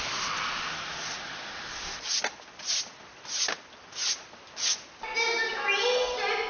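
A broom sweeping a wet wooden walkway in short scratchy strokes, about two a second. In the last couple of seconds a young child's voice takes over.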